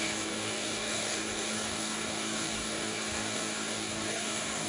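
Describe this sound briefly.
Diesel pickup truck engine revving hard during a burnout.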